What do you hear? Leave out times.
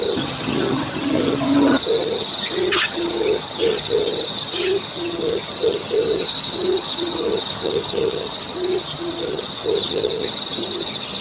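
An owl hooting.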